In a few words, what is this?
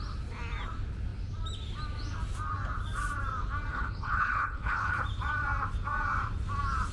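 bird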